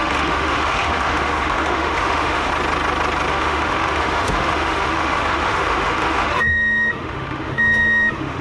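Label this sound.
tractor engine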